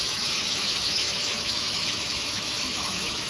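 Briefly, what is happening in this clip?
Steady rushing hiss of a running long-bar induction hardening and tempering line.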